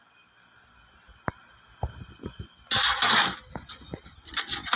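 Handling noise of a preamp circuit board and its wiring being moved about inside a metal amplifier chassis: a sharp click and a knock about one and a half seconds in, then two short bursts of rustling clatter with scattered clicks.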